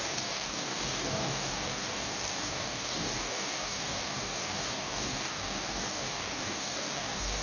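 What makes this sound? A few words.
rain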